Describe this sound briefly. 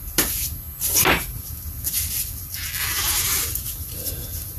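Small hand-tool work on a motorcycle brake master cylinder: a few sharp clicks and taps of metal parts.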